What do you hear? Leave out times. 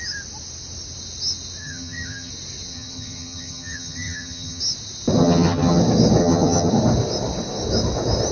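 A train passing close by.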